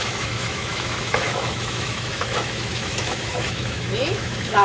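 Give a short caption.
Vegetables sizzling as they fry in a pan on a gas stove, with a utensil stirring them and now and then clicking against the pan. A steady low hum runs underneath.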